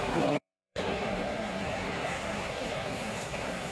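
Ambience of a busy indoor fish market hall: a steady wash of distant, indistinct voices and hall noise. It drops out to dead silence for a moment about half a second in, then carries on as before.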